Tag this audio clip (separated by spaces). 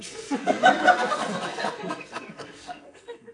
audience happiness